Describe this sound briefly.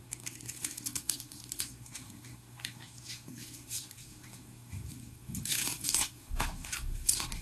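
Small dog crunching and chewing a capelin fish treat.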